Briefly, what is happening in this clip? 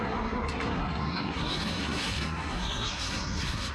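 Wild birds singing, with quick high chirps and trills coming and going, over a steady low rumble.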